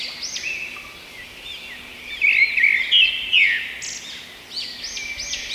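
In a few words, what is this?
birds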